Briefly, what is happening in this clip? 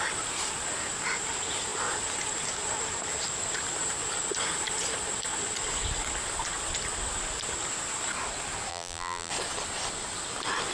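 Insects droning steadily at a high pitch, with scattered sharp clicks.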